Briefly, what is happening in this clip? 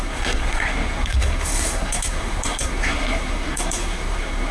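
Computer keyboard keys clicking in irregular runs, a few at a time, over a steady low hum.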